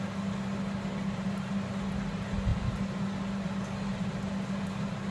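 A steady low hum with an even hiss underneath, like a fan or appliance running, with a couple of soft low thumps about halfway through.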